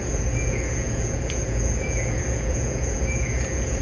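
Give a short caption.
Night insect chorus: crickets trilling in one steady high-pitched note.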